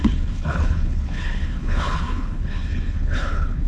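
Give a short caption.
A person breathing hard after exercise.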